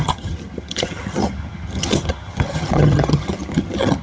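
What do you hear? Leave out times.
A knife cutting and scraping along the packing-taped seam of a cardboard shipping box.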